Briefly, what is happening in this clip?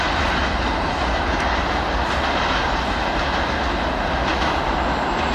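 Freight train of covered hopper wagons rolling past on the rails: a steady rolling noise from the wheels.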